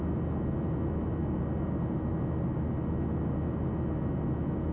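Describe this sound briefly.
Steady cabin noise of a Boeing 737-800 in flight, heard from a window seat over the wing: an even rush of airflow blended with the hum of its CFM56-7B turbofan engines, with a few faint steady tones above it.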